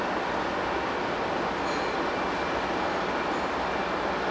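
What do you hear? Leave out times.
A Taiwan Railways E400-series electric locomotive standing with its equipment running: a steady, unbroken hum-and-rush noise with a faint high whine held over it.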